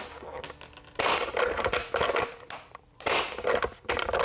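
CO2-powered shell-ejecting lever-action airsoft rifle fired twice, with sharp pops. Between the shots the lever is worked: metallic clacks of the action cycling and throwing out the spent shell.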